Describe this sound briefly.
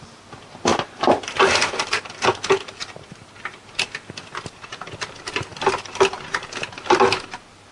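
An African hedgehog running in a plastic exercise wheel: rapid, light clicking and pattering of its feet and the turning wheel.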